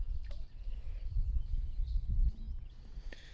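Outdoor ambience: a steady low rumble on the microphone, with faint bird chirps above it.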